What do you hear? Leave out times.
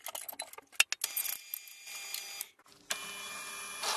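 Bench drill press running, its twist bit cutting into a steel bar in two long bouts of loud grinding noise.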